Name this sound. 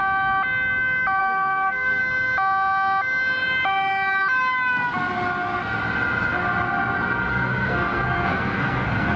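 siren, helicopter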